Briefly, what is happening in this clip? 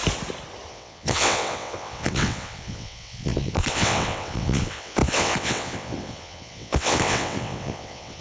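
Multi-shot aerial fireworks firing.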